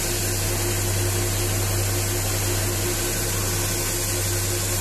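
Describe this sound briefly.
Pressure washer running steadily: a low machine hum with the hiss of the high-pressure water jet hitting the truck's tyres and chassis. The low hum dips briefly a few times.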